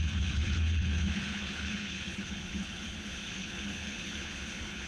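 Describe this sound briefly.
Motorcycle riding on a road, with the engine's rumble and the rush of wind building as it picks up speed.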